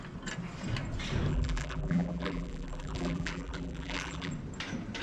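Scuffling and handling noise as men wrestle a young bull at a metal barn rail, with a plastic sack over its head: many irregular rustles and knocks.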